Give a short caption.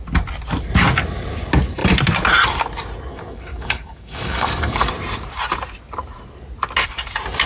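Scattered small clicks and knocks as a screwdriver turns the screw holding a plastic toy vehicle's front wheel and the toy is handled.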